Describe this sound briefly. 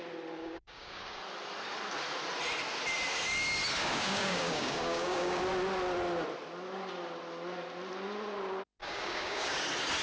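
Ford Fiesta and Škoda Fabia rally cars driving flat out on a loose gravel stage, one car after another. Engine notes rise and fall as they rev through the gears, over a heavy noise of tyres and gravel.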